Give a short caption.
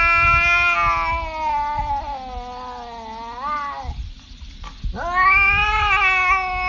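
Tabby cat yowling in long drawn-out calls.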